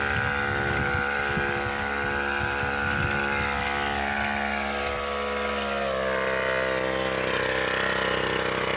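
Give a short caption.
Small engine of a backpack power sprayer running steadily under spraying.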